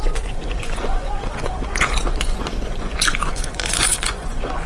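Close-up eating sounds of a spicy mantis shrimp being bitten and chewed: wet chewing with a few sharp crunches of shell, about two, three and four seconds in.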